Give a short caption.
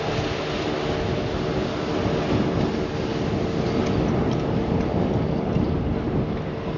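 Wind rushing over the microphone and skis sliding and scraping on packed snow as a skier descends a groomed slope, over a steady low hum.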